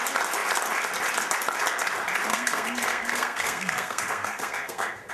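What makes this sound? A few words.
applause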